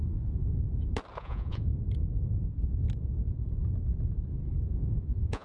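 Two shots from a Ruger LCR .357 Magnum snub-nose revolver fired one-handed, about four seconds apart, each a sharp crack. A steady low rumble runs underneath.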